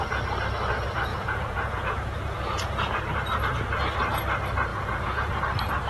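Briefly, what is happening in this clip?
German Shepherd dogs panting hard during rough play, with a few brief sharp clicks scattered through.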